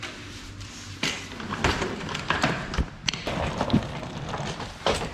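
A string of irregular thumps and knocks, roughly one a second, over a steady low hum.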